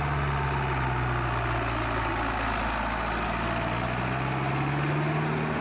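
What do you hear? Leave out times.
Tractor engine running steadily.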